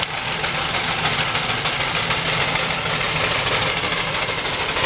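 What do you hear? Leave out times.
Steam traction engines running under load, led by a Burrell showman's road locomotive hauling a heavy trailer, with rapid, repeated exhaust beats.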